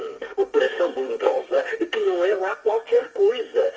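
Speech only: a voice reciting a poem in Portuguese, with no other sound.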